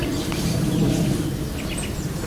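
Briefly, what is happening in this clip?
Small birds chirping and singing in short, scattered phrases over a steady low rumble of outdoor background noise. A few brief rushes of noise cut in now and then.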